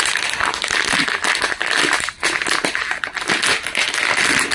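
Thin clear plastic bag crinkling as hands open it and work a coiled power cable out of it, with a brief lull about halfway.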